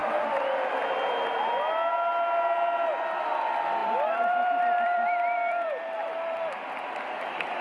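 Arena crowd cheering and calling out between songs. Two long drawn-out shouts, each held for a second or two, rise above the crowd noise in the middle.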